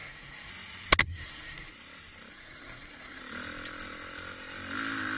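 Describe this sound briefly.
Dirt bike engine heard from a helmet camera on a rocky single-track trail.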